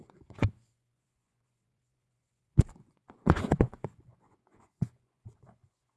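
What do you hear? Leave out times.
Knocks, taps and scuffs of a pet bumping and pawing right against the camera.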